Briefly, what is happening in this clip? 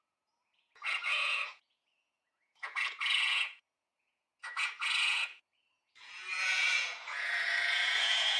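Coturnix quail calling.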